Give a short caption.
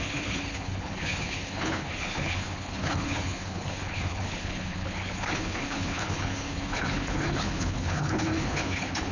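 Komatsu hydraulic excavator's diesel engine running steadily while its bucket handles boulders, with repeated knocks and clatters of rock against rock and steel.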